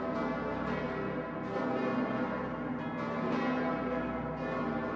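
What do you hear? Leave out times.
The great bell of Cologne Cathedral, the St. Petersglocke ("Decke Pitter"), ringing, with a few distant firework bangs in the background.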